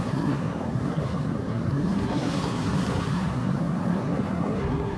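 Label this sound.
noise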